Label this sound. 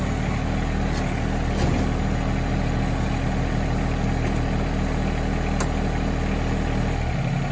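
tractor engine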